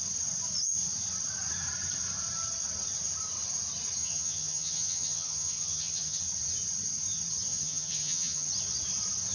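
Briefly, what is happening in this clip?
Steady high-pitched drone of insects.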